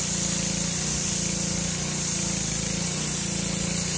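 Steady engine drone under a constant hiss, holding an even level throughout.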